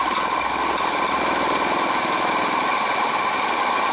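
Razor E300's electric motor and chain drive running flat out with the rear wheel spinning free at about 1,245 rpm, fed 48 V through a 1000 W controller in its 'sport' mode; a steady whine that holds one pitch.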